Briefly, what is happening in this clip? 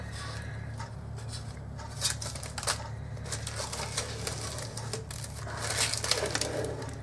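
Blue protective plastic film being peeled off the sheet-aluminium hopper panels of a grain mill.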